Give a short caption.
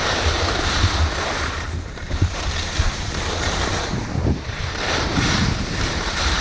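Wind rushing over the camera microphone, with skis scraping and hissing across packed snow during a downhill run.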